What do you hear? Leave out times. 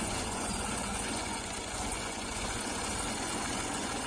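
Swaraj 744 FE tractor's three-cylinder diesel engine running steadily while it pulls a sugarcane planter.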